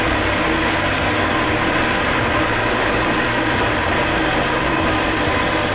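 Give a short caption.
Ellis 1600 metal-cutting band saw running steadily: an even electric-motor hum with a constant mechanical hiss from the blade and drive.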